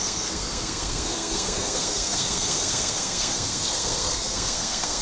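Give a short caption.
Outdoor ambience heard while walking.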